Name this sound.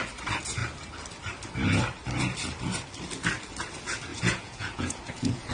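dog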